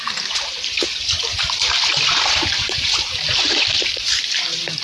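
Light splashing and dripping of pond water, with many small scattered clicks and one sharper click about three seconds in.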